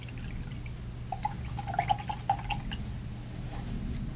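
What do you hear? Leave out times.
Paintbrush swished and tapped in a plastic cup of rinse water: faint little splashes and clinks against the cup, in two short spells.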